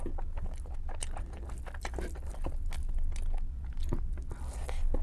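Close-miked eating sounds: a person chewing big hand-fed mouthfuls of rice, with wet mouth sounds and many irregular sharp clicks.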